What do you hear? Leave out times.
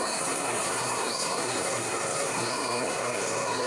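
Tropical rainforest ambience.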